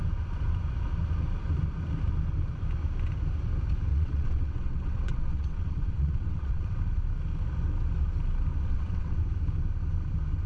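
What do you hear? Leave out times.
Cessna 172's piston engine and propeller running steadily at low power for the landing, heard from inside the cabin as a loud, even drone.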